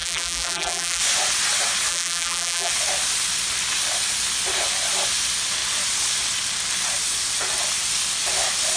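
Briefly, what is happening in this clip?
Rice vermicelli and cubes of boiled pork blood frying in a pan with a steady sizzling hiss, while chopsticks stir and toss the noodles with frequent short irregular scrapes and taps.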